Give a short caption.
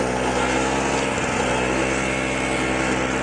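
AS-Motor AS 63 Allmäher high-grass mower running steadily under load as it cuts through dense, tall weeds. The engine's pitch wavers slightly as the load changes.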